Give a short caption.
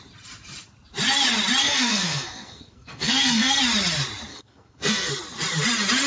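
Small DC motor of a homemade mini drill press whining up and back down in pitch in several short bursts as it is switched on and off.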